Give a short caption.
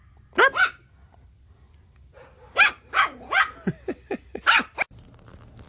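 Small terrier puppy barking in high-pitched yaps, singly and in quick runs of two or three.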